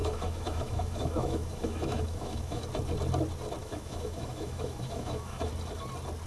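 Water lapping and trickling in small crackles against the hull of a rowing scull gliding with its oars at rest, slowly fading, over a low steady rumble.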